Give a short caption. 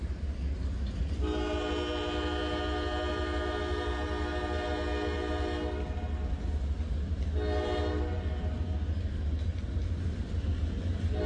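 Freight train cars rolling past with a steady low rumble and wheel clatter. Over it, a locomotive air horn sounds in separate blasts.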